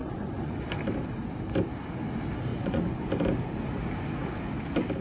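Heavy rain heard from indoors through glass: a steady muffled rush with a few sharper taps of drops striking the window.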